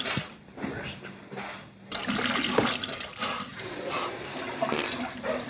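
Water running and rushing in a small bathroom, with a few short knocks.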